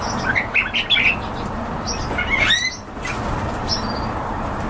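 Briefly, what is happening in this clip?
Several caged songbirds chirping.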